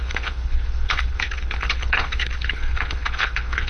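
Computer keyboard typing: a run of quick, uneven keystrokes, with a steady low hum underneath.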